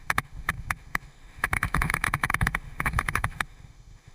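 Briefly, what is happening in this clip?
Mountain bike rattling and clattering over a rough dirt trail, in bunches of sharp knocks and clicks over a steady low rumble.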